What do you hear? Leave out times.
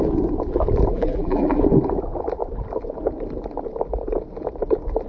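Muffled underwater sound of water sloshing and gurgling against a camera's waterproof housing, with irregular low knocks and rumbles that swell and fade. The sound is dull, with little above the low and middle range.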